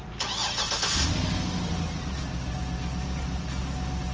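A 2008 GMC Denali's 6.2-litre LS V8 being started after a tune-up with new spark plugs and plug wires: a short burst of starter cranking, then the engine catches about a second in and settles into a steady idle.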